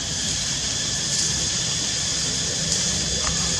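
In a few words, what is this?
ambience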